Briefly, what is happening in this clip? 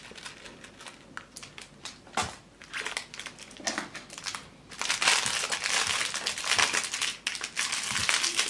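Thin clear plastic wrapper crinkling as a small toy is handled and unwrapped.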